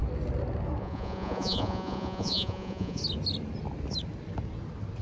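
A bird giving a run of short, sharp chirps, each sweeping quickly downward, about five over two and a half seconds, over a steady low rumble of outdoor background noise.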